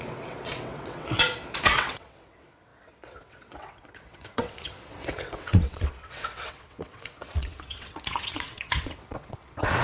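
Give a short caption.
Spoon and chopsticks clinking and scraping against a bowl of clam kalguksu in scattered short knocks.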